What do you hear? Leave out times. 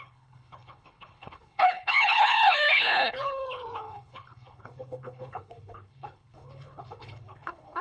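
A flock of chickens clucking throughout.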